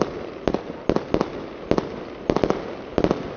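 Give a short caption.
Fireworks bursting in a rapid barrage.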